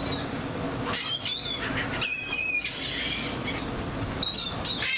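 Seagulls calling in short, high squealing cries, clustered about two to two and a half seconds in, with a single rising cry about a second before the end, over a steady rushing noise.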